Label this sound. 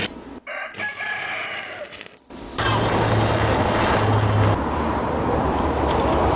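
arc welder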